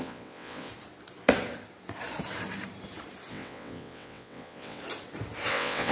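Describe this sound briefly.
Cardboard box being opened and unpacked by hand.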